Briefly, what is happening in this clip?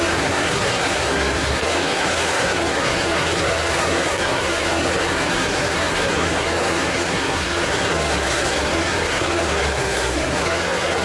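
Truck-mounted Highway HHF pressure digger drilling into rocky ground, its power unit running steadily under load. A heavy, even mechanical rumble with a constant low hum.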